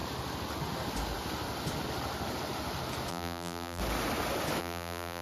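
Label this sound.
stream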